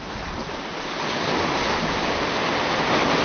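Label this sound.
ocean waves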